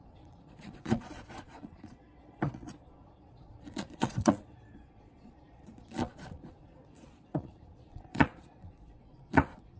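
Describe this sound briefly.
Pure Komachi HD kitchen knife slicing a green chile on a plastic cutting board: sharp knocks of the blade on the board.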